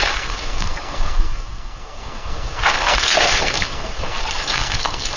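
Water splashing as a weighted line is thrown into the shallow river, with a second burst of splashing about three seconds in as it is hauled back through the weeds and roots.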